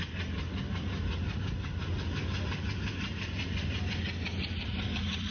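ALCO diesel locomotive engines running steadily under a hauled passenger train, heard from on board: a low drone with a fast, even pulsing beat.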